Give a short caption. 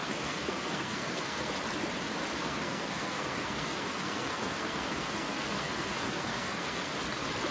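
A small creek running steadily.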